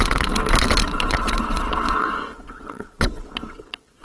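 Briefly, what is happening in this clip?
Mountain bike rattling over a rough dirt-and-gravel track, picked up through a camera mounted on the bike.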